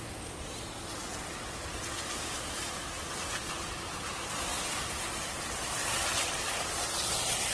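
Steady rushing of wind buffeting the microphone, with the splashing of a small courtyard fountain's jets getting louder in the second half.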